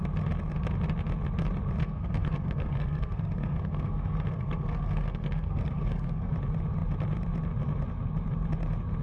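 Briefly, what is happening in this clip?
Wind buffeting the microphone of a bike-mounted camera while riding, a loud, steady low rumble with tyre noise from the road, broken by frequent small clicks and knocks.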